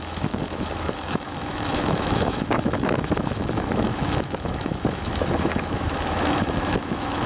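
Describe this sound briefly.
Aprilia Pegaso 650 Strada's single-cylinder engine running at road speed, largely buried under wind rushing over the microphone.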